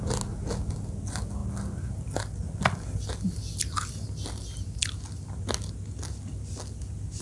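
Chewing and crunching mouthfuls of belut balado (fried eel in chili sauce), heard as an irregular string of small crunches and clicks.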